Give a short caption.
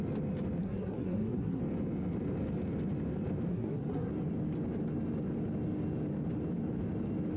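Airbus A319 jet engines at takeoff thrust, heard inside the cabin.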